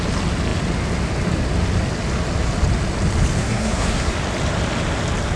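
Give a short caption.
Steady rushing of wind over the microphone of a moving car, with tyre hiss on a wet road.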